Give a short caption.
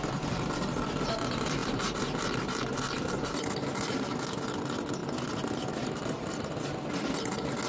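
Machine-shop noise: machinery running steadily, with scattered clanks and clatter.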